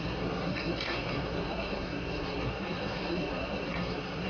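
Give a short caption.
A few sharp metal clinks as a steel pitman arm puller is fitted onto a UTV wheel hub to press in new wheel studs.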